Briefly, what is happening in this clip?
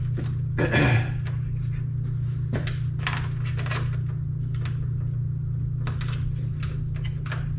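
Plastic trim parts and a wiring harness being handled: scattered light clicks and rustles.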